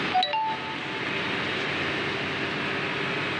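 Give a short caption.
Heavy diesel tractor-trailer truck's engine running steadily.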